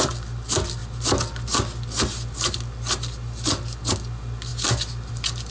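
Chef's knife chopping onion on a paper plate over a countertop: about a dozen sharp chops, roughly two a second and unevenly spaced, over a steady low hum.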